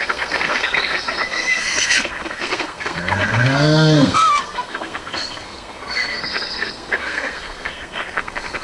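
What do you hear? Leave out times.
Farmyard fowl calling.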